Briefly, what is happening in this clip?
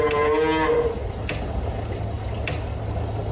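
Cattle mooing.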